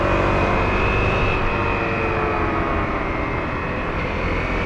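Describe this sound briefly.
A 2013 Honda CRF250L's single-cylinder four-stroke engine running under way, its revs rising and falling with the throttle.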